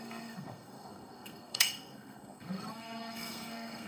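A cow mooing twice, each call held on one pitch for about a second and a half. A sharp click falls between the two calls.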